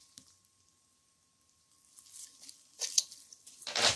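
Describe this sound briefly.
Crumpled paper wrapper crinkling and tearing in the hands.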